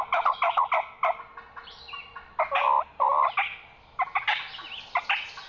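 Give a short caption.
Turkey calling: loud, near-continuous runs of rapid, evenly spaced notes, broken by a few short pauses.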